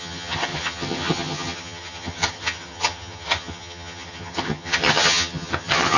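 A foil-lined ration drink pouch crinkles in the hand with scattered small crackles. About six seconds in, dried cranberries are shaken hard inside it with grape beverage powder, a rapid, even rattle.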